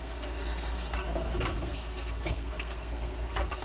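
A spoon stirring a thick creamy mixture in a pan, heard as a few light clicks and scrapes over a faint steady hiss.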